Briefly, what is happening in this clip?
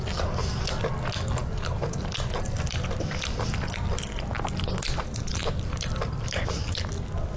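Close-miked chewing and biting of chicken curry and rice eaten by hand: many small wet mouth clicks and smacks.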